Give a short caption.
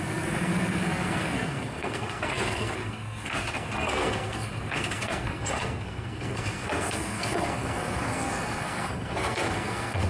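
Waste Management automated side-loader garbage truck at work: its engine's pitch rises and falls several times as it drives the lifting arm, with repeated clanks and bangs from the arm and the carts being dumped.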